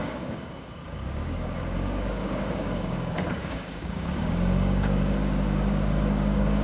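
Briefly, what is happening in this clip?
JCB 3CX backhoe loader's four-cylinder diesel engine working under load as the front bucket pushes and lifts soil.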